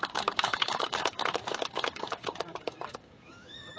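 A small group of people clapping in a quick, uneven patter for about three seconds, stopping suddenly. Near the end a high tone rises and is then held for about a second.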